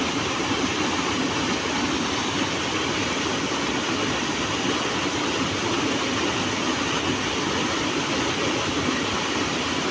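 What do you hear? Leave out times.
Small waterfall pouring between boulders into a river pool, a steady rushing of water.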